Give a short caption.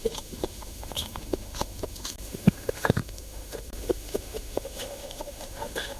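Close-miked chewing of a mouthful of nasi padang, with irregular small crunches and clicks as the food is bitten and chewed.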